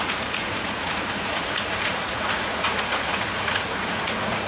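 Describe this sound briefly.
HO-scale model freight train in motion: the Hornby Jouef 141 TA steam locomotive model's electric motor whirs and the wagons' wheels roll with a steady rushing sound. Irregular sharp clicks come as the wheels cross rail joints and points.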